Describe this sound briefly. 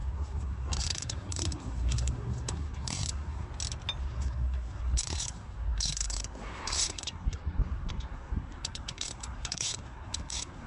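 Hand socket ratchet clicking in irregular runs as bolts are driven into an LT1 water pump, over a steady low rumble.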